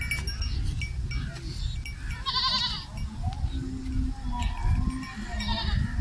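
Goat bleating twice, two quavering calls about two seconds in and again near the end, over a low rumble.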